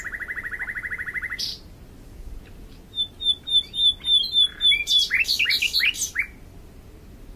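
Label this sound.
songbird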